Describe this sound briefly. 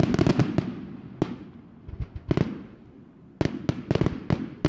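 Daytime aerial fireworks bursting in dense volleys of rapid bangs and crackles.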